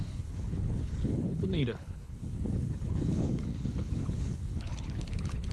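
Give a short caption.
Wind buffeting the microphone on a kayak at sea, a steady low rumble, with water washing against the hull. Scattered sharp clicks and knocks come from the tackle and the fish being handled aboard.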